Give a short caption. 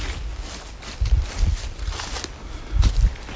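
Footsteps walking over dry, frost-patched winter grass, an irregular series of steps.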